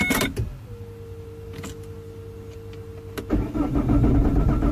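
Vauxhall Vectra 1.9 CDTI (Z19DT) diesel: a steady tone stops with a click just after the start, then a faint steady hum. About three and a half seconds in, the starter begins cranking the engine, which does not fire. The rail pressure control valve is not being pulsed, so rail pressure climbs too high and the ECU shuts the injectors off.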